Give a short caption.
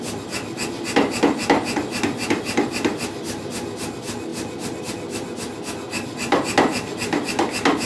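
Power hammer forging a red-hot steel bar.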